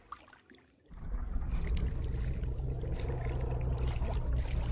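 Small boat engine running steadily with a low hum, cutting in suddenly about a second in after a quiet stretch.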